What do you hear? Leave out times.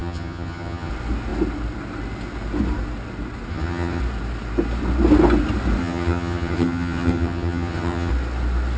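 Off-road vehicle crawling over a rocky trail: a steady low engine drone.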